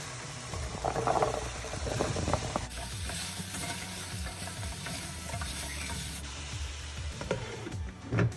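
Cut potatoes and carrots tumbling into a hot pan and sizzling as they fry. Near the end a glass pot lid is set down on the pan with one sharp knock.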